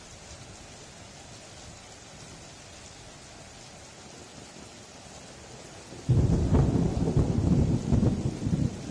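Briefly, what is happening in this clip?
Steady rain.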